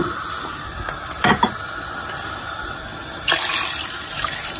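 Water poured from a glass into a steel pot of meat curry, splashing in, with a swell of pouring about three and a half seconds in. A sharp clink about one and a half seconds in is the loudest sound.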